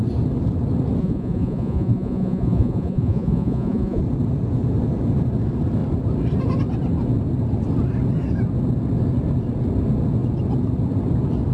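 Steady cabin noise of an Airbus A350-900 during the climb after takeoff: the Rolls-Royce Trent XWB engines and rushing airflow heard from a window seat behind the wing. Faint, brief high-pitched sounds come through about six to eight seconds in.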